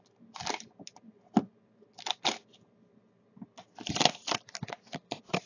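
Foil wrapper of a football trading-card pack crinkling in the hands as the cards are pulled out and laid on a stack, in short scattered rustles.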